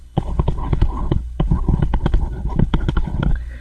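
Stylus tapping on a tablet screen while handwriting: a quick, irregular run of hard little clicks as a short label is written.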